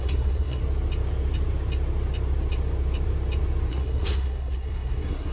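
Semi truck's diesel engine running, heard from inside the cab, with a turn signal clicking steadily about two and a half times a second. A short hiss comes about four seconds in.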